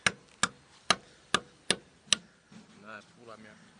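Six sharp hammer blows, about two a second, striking hard material, followed by a brief voice.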